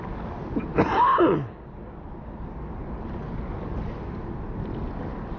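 A short wordless vocal sound about a second in, falling in pitch, over a steady low rumble.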